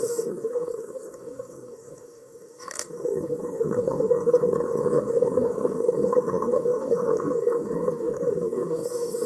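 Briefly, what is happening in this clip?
A scuba diver's regulator breathing, heard underwater through the camera's housing.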